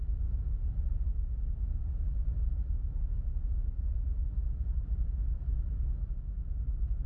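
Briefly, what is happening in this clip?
Steady low rumble on the open deck of the ferry Hamayu as it moves along the quay to berth.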